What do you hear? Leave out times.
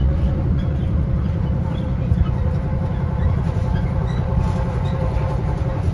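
Miniature ride-on zoo train running, heard on board: a steady low rumble with a constant whine over it.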